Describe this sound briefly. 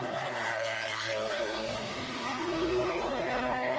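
Aprilia RS-GP MotoGP bikes' big-bang V4 racing engines at full race pace, several passing in turn. The engine pitch sweeps up and down over and over as they change gear and brake for corners.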